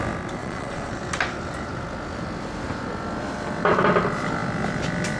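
Servo motors of a small robotic arm whining faintly as the arm extends, with a sharp click about a second in and a short burst of buzzing about three and a half seconds in.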